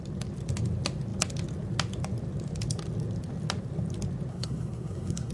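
Logs crackling in a small wood-burning stove: irregular sharp snaps and pops over a low steady rumble.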